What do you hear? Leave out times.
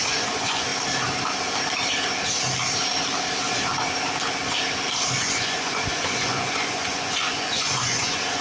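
Automatic tea packaging machine running.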